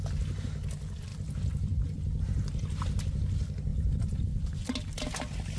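Water sloshing and trickling over a steady low rumble, with a few short splashes or knocks, the sharpest about five seconds in.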